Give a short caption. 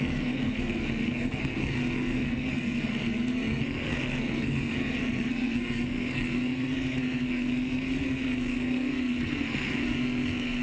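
Mercury Marine engines of a 43-foot offshore catamaran powerboat running at speed.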